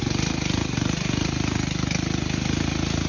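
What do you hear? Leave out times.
ATV engines running on the move, a steady low rumble.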